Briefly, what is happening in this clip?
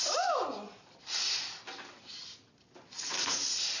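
Repeated hard puffs of breath blowing up latex balloons.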